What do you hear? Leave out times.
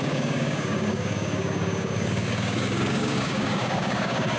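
Mini bike's small single-cylinder engine running, its pitch shifting as it is ridden.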